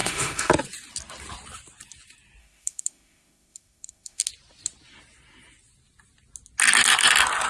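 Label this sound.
marble run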